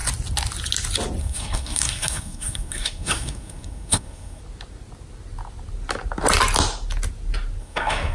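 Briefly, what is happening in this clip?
Hands squeezing and kneading glossy slime mixed with foam clay, pressing it into plastic moulds: irregular wet pops, squelches and crackles.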